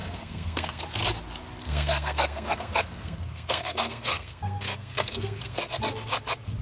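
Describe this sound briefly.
Sickle blade chopping and scraping into the soft, fibrous trunk of a banana plant: a run of short, uneven hacking and rasping strokes.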